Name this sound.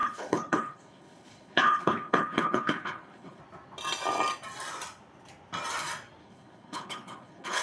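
masonry tool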